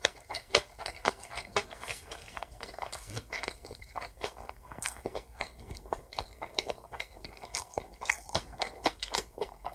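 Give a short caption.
Close-miked chewing of a mouthful of food: many small, irregular clicks and crunches from the mouth.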